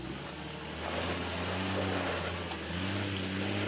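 Jeep Cherokee XJ engine working under load on a steep rock climb, the revs stepping up about a second in and again around three seconds in.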